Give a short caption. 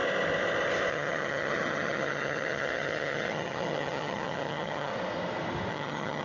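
Radio-controlled scale MAN semi-truck with a curtain-side trailer driving slowly, making a steady mechanical whine.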